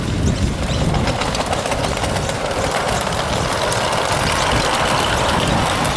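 A small ridden live-steam miniature locomotive running past close by: rapid exhaust beats and wheels rattling on the rails, with a hiss, growing louder as it goes by.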